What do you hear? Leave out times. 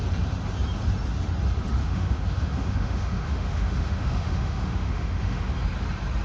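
Freight train cars rolling past at a grade crossing: a steady low rumble.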